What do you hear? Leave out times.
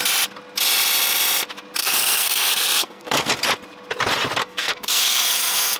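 Arc welding on a steel frame.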